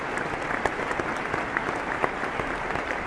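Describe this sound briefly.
Crowd applauding steadily: a dense, even clatter of many hands clapping, with a few louder single claps standing out now and then.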